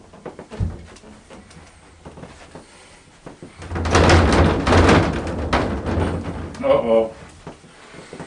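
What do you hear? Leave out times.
A large plexiglass panel, gripped by suction-cup handles, is lifted and fitted into a display cabinet.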